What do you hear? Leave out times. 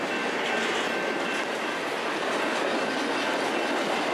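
Freight cars rolling past close by: a steady rumble of steel wheels with clicking over rail joints and thin, steady wheel squeal.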